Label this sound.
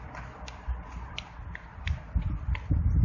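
footsteps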